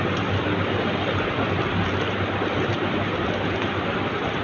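A steady rushing background noise, with faint wet squelches and ticks of fingers mixing rice, dal and mashed potato in a steel plate.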